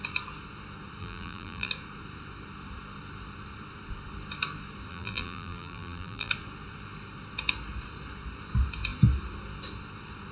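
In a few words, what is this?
computer mouse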